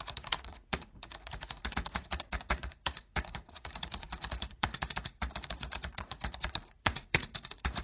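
Typing on a computer keyboard: rapid, uneven keystrokes with a few brief pauses, as code is entered.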